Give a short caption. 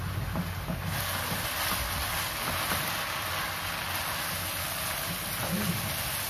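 Rice vermicelli stir-fry with cabbage and sausage sizzling in a frying pan as a spatula stirs and tosses it.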